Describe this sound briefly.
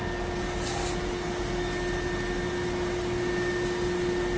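Steady machine hum with a constant tone from an air-cooled thermal cutter (hot knife) running while its heated blade trims excess EVA interlayer film from a laminated glass edge.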